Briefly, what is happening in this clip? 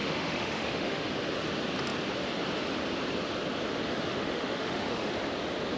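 Water rushing steadily through a dam spillway in heavy current, a constant even wash of noise.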